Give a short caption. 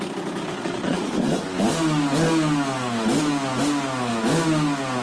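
1999 Honda CR125's single-cylinder two-stroke engine running. It idles steadily, and in two spells it is given quick repeated throttle blips.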